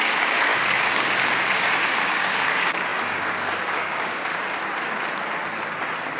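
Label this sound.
applause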